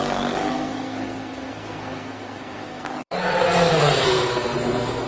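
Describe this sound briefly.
MotoGP race-bike engines, including a GASGAS factory bike, being run and revved in the pit garage.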